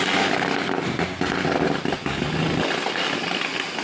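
Rock crawler buggy rolling over on boulders: a dense run of crackling knocks and clatter as the cage and tyres hit rock, over the running engine, whose low note stops near the end.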